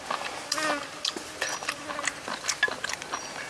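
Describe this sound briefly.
Close-up mouth sounds of eating stir-fried squid.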